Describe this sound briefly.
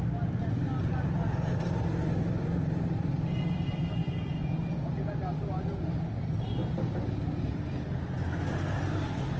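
Busy street traffic: small motorcycle and motor-rickshaw engines running close by in a continuous low rumble, with voices of people around.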